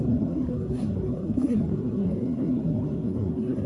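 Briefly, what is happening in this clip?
Steady low rumble of running shop equipment, with a few faint, light metallic clinks of steel tongs and a hot workpiece being set on an anvil.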